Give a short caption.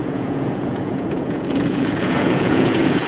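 Kärcher automatic car wash working on the car, heard from inside the cabin: spinning brushes and spraying water and foam on the body make a steady rumble and hiss that grows louder.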